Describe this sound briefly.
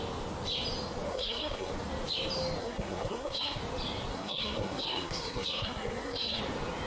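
Rainforest animal calls.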